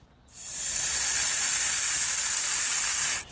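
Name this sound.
snake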